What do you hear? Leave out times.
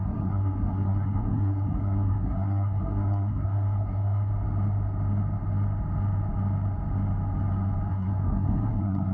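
Inline-four sport motorcycle engine running steadily at constant cruising speed, with no revving up or down.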